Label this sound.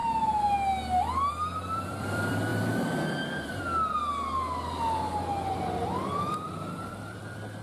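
fire engine siren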